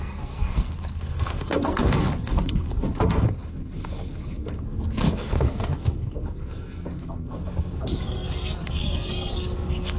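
Low, steady rumble of a small fishing boat on the water, broken by a few loud knocks or splashes in the first half. From about two-thirds of the way in, birds call repeatedly over a faint steady hum.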